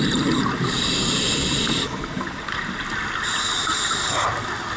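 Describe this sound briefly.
Scuba diver breathing through a regulator underwater: the hiss of each inhalation through the demand valve alternates with the low bubbling rumble of exhaled air, about three breaths.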